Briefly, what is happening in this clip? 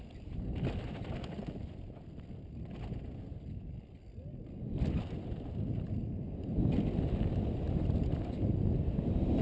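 Mountain bike ridden fast down a steep, loose dirt and rock slope: wind rumbling on the helmet-mounted camera and tyres crunching over dirt and gravel, growing louder as the speed builds, with a few sharp knocks from the bike over bumps.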